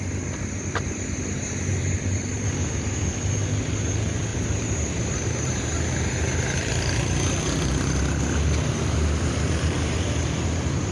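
Road traffic: cars and motorbikes running past in a steady low rumble, with one passing vehicle growing louder from about six to nine seconds in.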